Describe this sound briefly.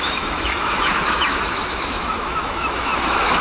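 Nature ambience.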